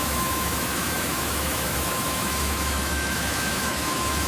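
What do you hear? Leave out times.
Steady hiss of a multi-jet gas ring burner heating a steel rebar, with an uneven low rumble underneath.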